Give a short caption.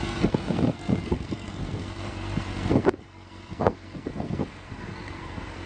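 Kawasaki ZRX400-II inline-four running through a Yoshimura titanium full exhaust: a steady idle.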